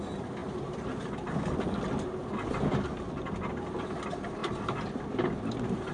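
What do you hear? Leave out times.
Off-road 4x4 crawling along a rough, overgrown track, heard from inside the cab: steady engine and running-gear noise with scattered knocks and clicks from the suspension and bodywork.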